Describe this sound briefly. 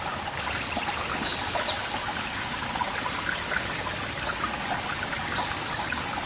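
Small creek trickling over stones: a faint, steady rush of running water.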